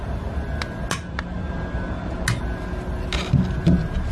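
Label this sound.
remote control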